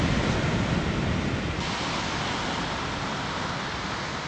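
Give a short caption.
Sea waves breaking and washing over a shingle beach, with wind on the microphone.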